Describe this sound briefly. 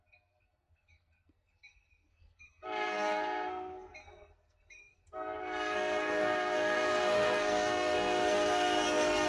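Diesel locomotive air horn sounding the grade-crossing signal: two long blasts, one short.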